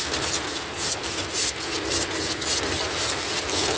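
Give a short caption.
Palette knife scraping and smearing paint across a painted board.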